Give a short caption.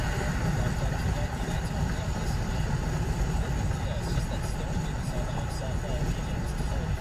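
Steady road and drivetrain noise heard inside a car's cabin at highway speed, a constant low rumble with tyre hiss. Indistinct voices sit low underneath it, too muffled to make out.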